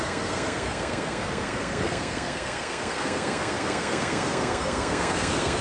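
Ocean surf breaking and washing in below a pier: a steady rush of waves.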